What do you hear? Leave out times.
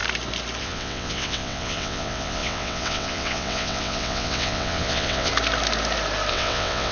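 Water running from fountain spouts and pipes, splashing into stone and concrete troughs.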